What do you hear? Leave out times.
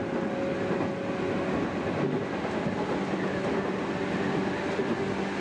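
Running sound of a Tokyu 8500 series electric train, heard from its motored leading car. Its DC traction motors give a steady whine at a near-constant pitch over the rumble of wheels on rail, with occasional faint clicks at rail joints.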